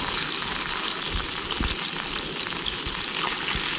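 Chicken pieces frying in a pan over a campfire: a steady, loud sizzling hiss. A few short low thumps sound through it.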